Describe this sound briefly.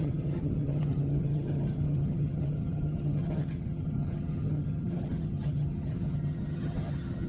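Interior running noise of a narrow-gauge electric railcar in motion: a steady rumble of wheels on the track.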